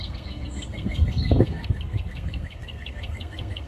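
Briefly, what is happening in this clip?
Birds calling outdoors: scattered short chirps.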